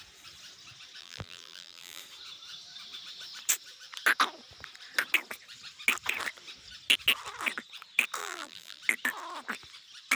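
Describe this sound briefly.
Birds chirping faintly in the background.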